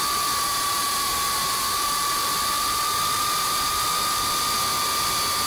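FPV quadcopter's brushless motors and propellers whining at a steady high pitch under a loud hiss, heard from the camera riding on the drone. The pitch steps up slightly about one and a half seconds in.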